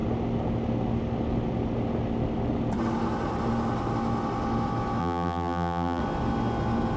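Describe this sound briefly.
1992 Rheem Classic X central air conditioner condensing unit starting up and running: a steady hum.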